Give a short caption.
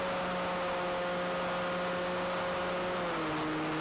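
Model airplane's motor and propeller, heard through a cheap key-chain camera strapped to the plane's nose, running as a very loud, harsh droning hum.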